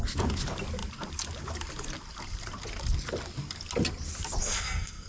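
Water lapping against a bass boat's hull, with a low rumble of wind on the microphone and scattered light knocks and clicks.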